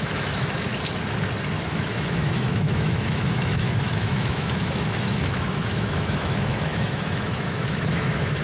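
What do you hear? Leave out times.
Thunderstorm rain falling steadily, with a low rumble underneath.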